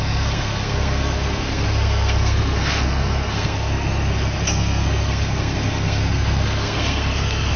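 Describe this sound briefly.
Steady low drone of a fishing boat's engine idling, with a few faint clicks now and then.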